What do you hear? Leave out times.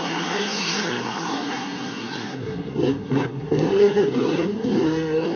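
Supercharged 540 cubic-inch big-block V8 running on alcohol with a 14-71 blower, revving hard again and again as the mud truck drives through the bog.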